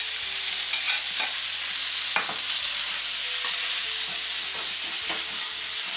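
Chicken and vegetables sizzling in a very hot wok as they are stir-fried. A metal wok spatula scrapes and clacks against the wok several times, sharpest about a second in, midway and near the end.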